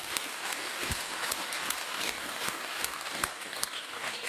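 A large group of people making a rainstorm with their hands: a dense patter like applause, with sharper claps or slaps scattered through it, imitating falling rain.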